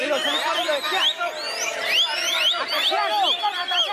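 White-rumped shamas (murai batu) singing: a loud, unbroken tangle of rapid whistled phrases, sharp rising and falling glides and short trills, several birds overlapping.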